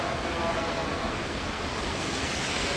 Rijeka, Croatia, Kantrida, SwimingPool - OpeningDays